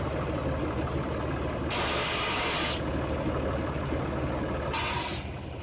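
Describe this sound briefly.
Fiat 480 tractor's three-cylinder diesel engine running steadily under load, driving a tubewell water pump through a flat belt from its belt pulley.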